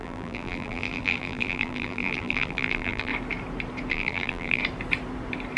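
Irregular crackling, rustling and clicking of a camera being handled and adjusted up close, starting about half a second in and stopping near the end, over a faint steady hum.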